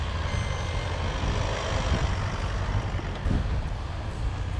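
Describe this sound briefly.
4x4 pickup truck engine running under load through deep snow, with a steady low rumble.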